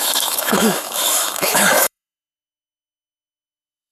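Body-camera audio of a scuffle on the ground: rustling and a few sharp clicks with two short grunts. About two seconds in, the sound cuts off abruptly to total silence.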